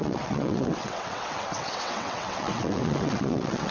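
Wind buffeting the microphone in gusts: strong in the first second, a lull, then rising again near the end.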